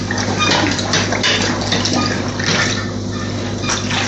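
Liquid sloshing, splashing and dripping as a soaked linen blazer is squeezed and swished by hand in a plastic bucket of dry-cleaning solution, in irregular splashes that are strongest in the first second and a half.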